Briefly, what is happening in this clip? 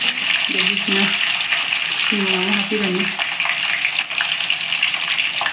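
Food frying in hot oil in a kadai on a gas stove, a steady hissing sizzle, as garlic cloves and chopped greens are dropped into the pan.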